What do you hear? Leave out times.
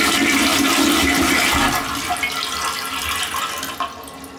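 Toilet flushing.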